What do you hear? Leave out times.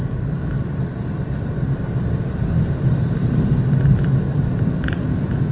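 Steady low rumble of engine and road noise from inside a car moving in city traffic.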